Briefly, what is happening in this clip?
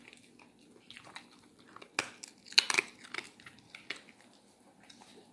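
Miniature poodle crunching dry prescription kibble from a metal bowl, in irregular bursts of sharp crunches with short pauses between mouthfuls.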